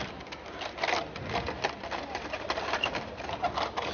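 Plastic blister packs of die-cast toy cars clicking and crinkling irregularly as they are handled and pushed aside on a store peg.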